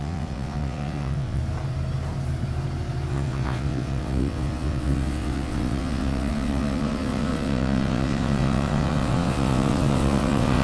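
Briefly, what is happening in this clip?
Hidromek 220LC crawler excavator's diesel engine idling steadily.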